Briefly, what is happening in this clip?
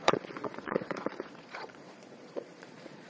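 Small white terrier rooting about on artificial turf and picking up a toy in its mouth.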